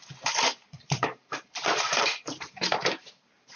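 Sealed trading card packs and their box handled: irregular crinkling and rustling of wrappers and cardboard as packs are pulled out and stacked.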